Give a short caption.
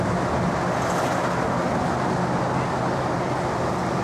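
City street traffic: a steady low engine hum from idling or slow-moving vehicles, with cars and a transit bus passing in several swells.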